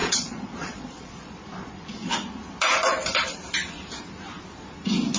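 Sharp clicks and short clattering knocks of hard objects on a hard tabletop: two quick clicks at the start, a clatter about two and a half seconds in, and a louder pair of knocks near the end as a plastic bottle is set down.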